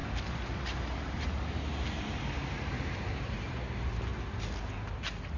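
Street traffic: a steady low rumble of passing cars, with a few light clicks scattered through it.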